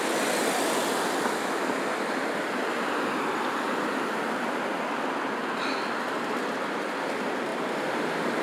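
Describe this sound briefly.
Road traffic: cars, SUVs and a pickup driving through an intersection, their tyre and engine noise swelling and fading as each one passes, with several louder passes.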